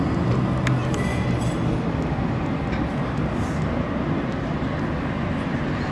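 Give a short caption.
Škoda articulated tram running on street rails: a steady rumble of wheels on track with faint high squeals now and then.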